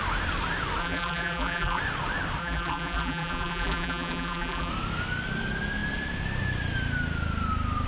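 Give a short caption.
Emergency vehicle siren.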